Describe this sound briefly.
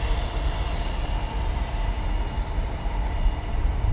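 A train receding along the line: a low rumble with rail noise that has fallen away from its loudest just before and runs on steadily.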